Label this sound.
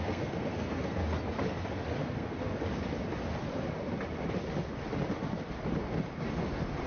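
steam train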